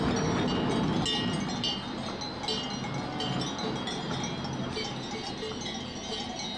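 Small metal bells clinking and ringing at irregular intervals, with a low rumble fading out at the start.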